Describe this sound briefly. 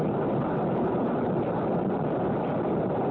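Wind buffeting the microphone held out of an open window of a moving KiHa 205 diesel railcar, a steady loud rush with the railcar's running noise beneath it.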